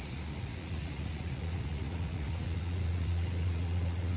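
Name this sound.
machinery drone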